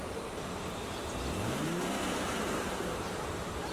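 Street traffic noise, with a vehicle engine rising in pitch as it accelerates about one and a half seconds in, then holding steady.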